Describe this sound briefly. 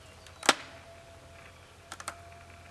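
Ratchet strap being tightened around a wooden swarm-trap box.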